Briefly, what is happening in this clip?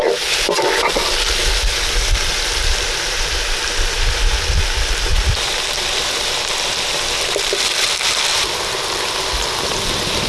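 Chicken masala sizzling in a large metal pot.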